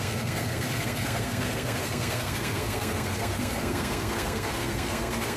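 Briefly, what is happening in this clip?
Steam-hauled vintage train at speed, heard from inside a wooden carriage with open windows: a steady rumble of wheels on the track and rushing air.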